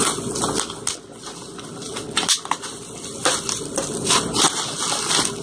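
Plastic bubble wrap crinkling and rustling as it is handled and pulled off a boxed vinyl figure, with scattered sharp clicks and crackles, the loudest about two and a half seconds in.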